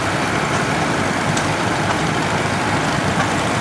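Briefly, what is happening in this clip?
Vintage farm tractor engines running steadily at close range.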